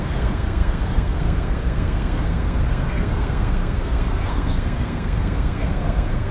仁慈公園, Da'an District - in the Park
in the Park, Traffic noise